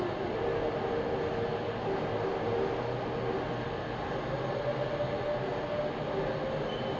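Steady machine hum from a Haas TM-1 CNC toolroom mill standing powered up while its control boots. Near the end, a short high beep as a key on the control pendant is pressed.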